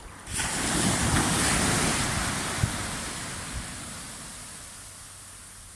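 Small sea wave breaking on a sandy shore and washing up the beach: a hiss that surges in suddenly about half a second in, then slowly dies away.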